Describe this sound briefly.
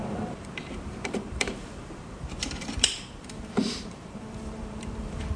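Wire connectors being handled and pushed onto a circuit board: scattered small clicks and plastic rustles over a low steady hum.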